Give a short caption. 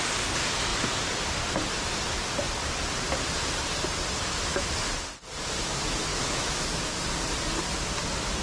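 Waterfall on the Borovniščica stream running in high water: a steady, even rush of falling water.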